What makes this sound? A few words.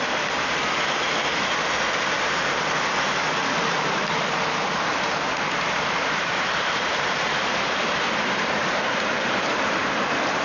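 rushing noise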